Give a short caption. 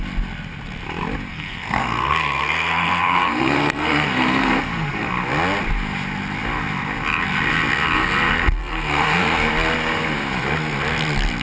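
Dirt bike engine revving hard and easing off again and again as the rider works the throttle through the track, heard from a helmet-mounted camera.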